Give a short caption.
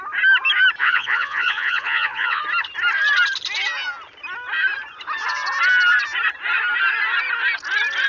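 A flock of gulls calling, with many cries overlapping.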